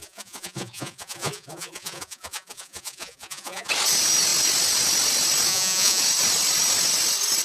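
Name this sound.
power tool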